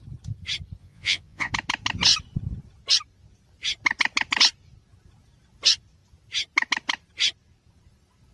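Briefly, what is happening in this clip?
Recorded bird-trapping lure calls of a moorhen and a snipe mixed together.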